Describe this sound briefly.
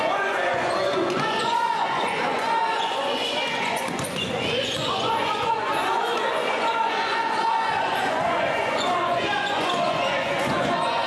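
A basketball being dribbled and bouncing on a hardwood gym floor during play, under the continuous voices of spectators and players calling out, all echoing in a large gymnasium.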